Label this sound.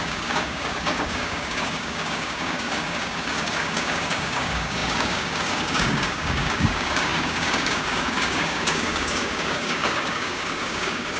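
rain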